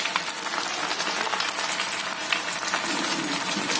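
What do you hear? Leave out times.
Macaroni and chopped vegetables sizzling in oil in a metal kadhai as they are stirred with a spatula.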